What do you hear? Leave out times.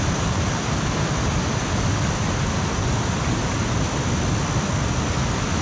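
Steady rushing of a mountain stream.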